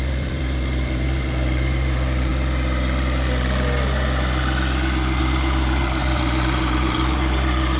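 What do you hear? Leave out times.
John Deere 1025R sub-compact tractor's three-cylinder diesel engine running steadily while the loader pushes dirt.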